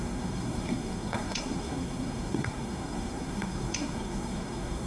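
A plastic stylus tapping the touchscreen of a Palm M515 PDA: about six short, sharp clicks at irregular intervals, some in quick pairs, over a low room hum.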